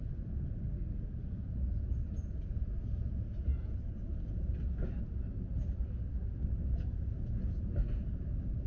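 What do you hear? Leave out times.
Steady low rumble heard inside the passenger cabin of an Alfa Pendular electric tilting train running at speed, with occasional faint clicks.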